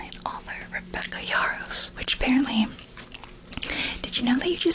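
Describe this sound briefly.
A woman whispering close to the microphone, with small mouth clicks between her words.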